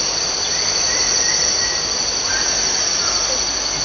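A steady, high-pitched drone of rainforest insects: two even tones close together, over a faint background hiss.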